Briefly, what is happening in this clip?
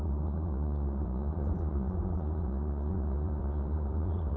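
Heavy truck's diesel engine and road noise heard from inside the cab while cruising at a steady speed: a constant low drone with a steady hum over it.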